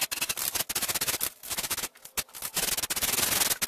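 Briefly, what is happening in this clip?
Aerosol spray can of Rust-Oleum Rust Reformer hissing as it coats a steel transmission cross member. The long sprays are broken by short pauses.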